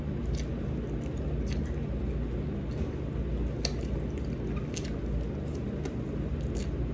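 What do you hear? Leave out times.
Chewing and mouth sounds of someone eating boiled okra and chicken-liver adobo with rice, with a few scattered light clicks and taps. A steady low hum runs underneath.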